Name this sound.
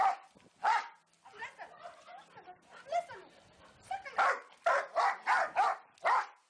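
dog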